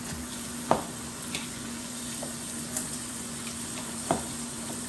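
Raw rabbit pieces sizzling steadily in hot oil in a pot, with two sharp clicks about one and four seconds in as more pieces are dropped in by hand. A steady low hum runs underneath.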